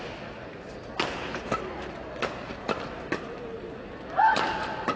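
Badminton racket strings striking a shuttlecock in a fast doubles rally: a string of sharp, crisp hits every half second to a second, the loudest about four and a half seconds in with a short high sound alongside it.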